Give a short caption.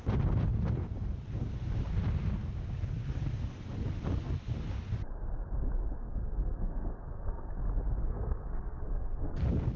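Strong wind buffeting the microphone over the rush of water and spray along the hull of a Volvo Ocean 65 racing yacht sailing fast in about 44 knots of wind.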